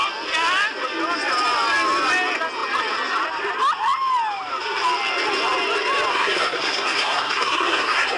f.cavaliere, monteveglio festa della saracca